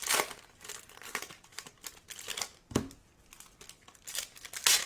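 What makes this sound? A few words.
card pack wrapper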